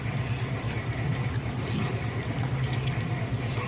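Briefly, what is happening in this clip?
A steady low hum throughout, with faint wet clicks and smacks of a man eating roast chicken with his fingers and sucking them clean.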